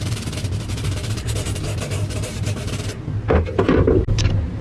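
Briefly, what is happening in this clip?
Handling noise from a rusty steel helmet and clear plastic trays.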